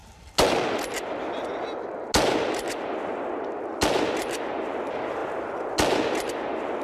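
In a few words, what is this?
rifle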